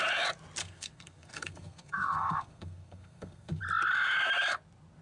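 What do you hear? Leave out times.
Barred hen sitting on her nest, giving four harsh, hoarse screeches as a hand comes near her.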